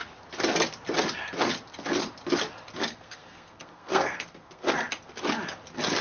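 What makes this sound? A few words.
knife scraping wood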